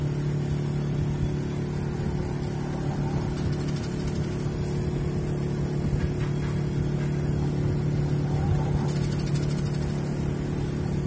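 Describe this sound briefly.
Semi-automatic washing machine motor running under the tub with a steady hum, its shaft turning, with a few faint short rising squeaks now and then. The repairer later finds the machine's buffer faulty.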